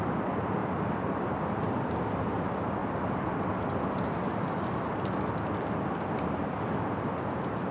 Soundscapes > Nature
Recorded on 29 December 2025 at the ruins of Pirita Convent, using a Schoeps MiniCMIT GR microphone with a Rycote Windshield Kit MiniCMIT. Recorder: Sound Devices MixPre-6 II, testing different NoiseAssist settings. Audible elements include leaf rustling and relatively strong wind. The weather was cold (−2 °C). For this specific recording, NoiseAssist is set to 0 dB. Salvestaja Sound Devices MixPre-6 II kus katsetasin erinevaid NoiseAssist seadistusi. Kuulda on lehtede klõbinat ja suhteliselt tugevat tuult. Ilm oli väga kõle, -2 kraadi C. Selle konkreetse salvestise juures on N.Asst seadistatud 0 dB.